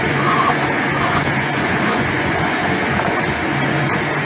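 A light bulb being screwed into a floor lamp's socket: faint scratching and a few light clicks as the bulb turns.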